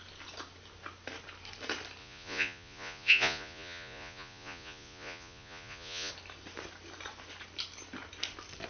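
Mouth sounds of chewing macaroni and cheese, with scattered soft clicks of chopsticks and a spoon against the food and tray. A couple of sharper clicks stand out about two and a half to three and a half seconds in.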